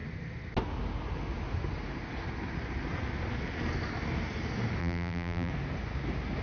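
Steady city street traffic: cars and motor scooters passing on a multi-lane road, with one sharp click about half a second in.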